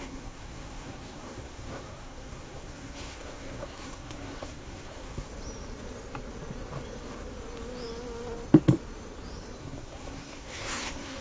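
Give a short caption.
Honeybees buzzing close around an open hive, the pitch wavering as individual bees fly past, with a few sharp knocks scattered through.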